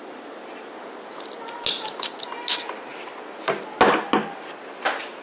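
Clicks and knocks of a glass Jo Malone cologne bottle and its metal cap being handled on a table, loudest about three and a half seconds in. A short hiss follows, the atomizer spraying the cologne onto the wrist.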